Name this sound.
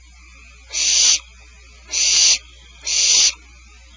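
barn owl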